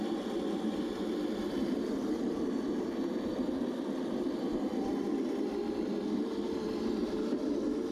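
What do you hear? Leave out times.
Razor Crazy Cart electric drift kart running over asphalt: a steady rolling rumble with a faint electric-motor whine that rises and falls in pitch as the speed changes.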